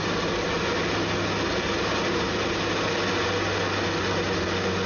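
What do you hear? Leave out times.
Interior sound of a Honda Prelude club-racing car's engine running at steady, moderate revs while lapping at reduced pace behind the safety car, over steady road and wind noise in the cabin.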